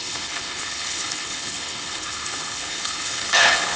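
Drumstick leaves sizzling steadily in a hot frying pan, with a sudden loud clatter of a metal spatula against the pan near the end.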